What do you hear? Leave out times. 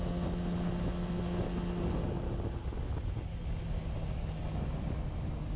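1966 Suzuki T20 (X-6 Hustler) two-stroke twin running under way.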